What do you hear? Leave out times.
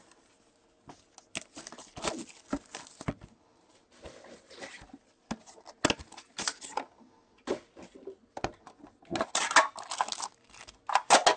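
Plastic shrink-wrap being torn and crinkled off a hockey card box, with scattered clicks and knocks as the cardboard box and the metal card tin inside are handled and opened.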